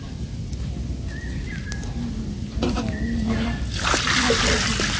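Water poured from an aluminium jug into a large iron kadai of curry gravy, starting suddenly about four seconds in as a loud splashing rush of liquid.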